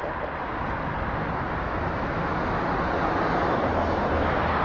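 Jet noise from the Cessna Citation Longitude's two Honeywell HTF7700L turbofan engines: a steady rush of sound that grows slowly louder.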